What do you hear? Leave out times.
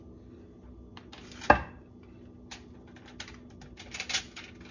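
Scattered light taps and clicks as marinara sauce is shaken out of a glass jar onto a foil-lined baking pan.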